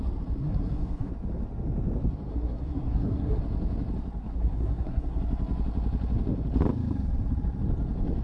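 Motorcycle engine running steadily at low revs as the bike rolls slowly in traffic, heard from the rider's position, with a brief louder moment about seven seconds in.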